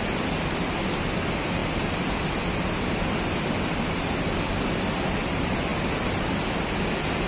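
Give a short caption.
Steady hiss of heavy rain falling, with a few faint drop ticks now and then.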